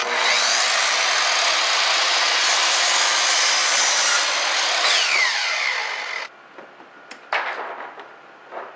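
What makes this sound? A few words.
miter saw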